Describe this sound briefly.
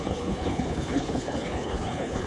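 A Tobu Tojo Line electric commuter train rumbling past at a level crossing, its wheels clacking over the rail joints.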